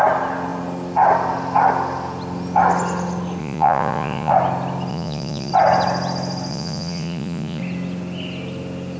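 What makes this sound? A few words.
animal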